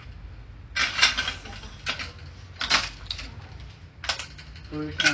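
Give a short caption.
Badminton racket being strung on a stringing machine, one string pulled at a time: a quick swish of string drawn through the frame.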